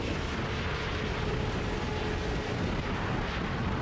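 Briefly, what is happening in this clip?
Yamaha R6's inline-four engine through an Akrapovič full-system exhaust, running hard and steady as the bike rides at speed.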